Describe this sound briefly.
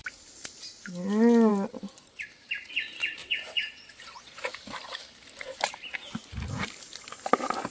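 Water dripping and splashing as a mesh fish trap full of small live fish is lifted from a creek and handled, with scattered small ticks and splashes.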